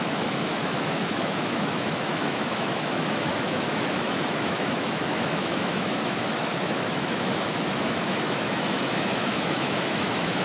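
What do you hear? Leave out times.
Large waterfall heard close to its foot: a steady, unbroken rush of heavy falling water.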